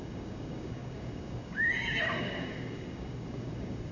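A horse whinnies once, about one and a half seconds in: a short call that jumps up in pitch and then falls away.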